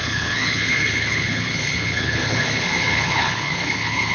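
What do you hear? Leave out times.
COSEN C-520-NC automatic band saw running as it cuts steel shafting: a steady mechanical hum with a high whine.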